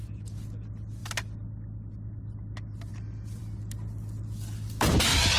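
An engine running steadily with a low hum and a few faint clicks. About five seconds in, a sudden loud burst of noise that dies away within a second.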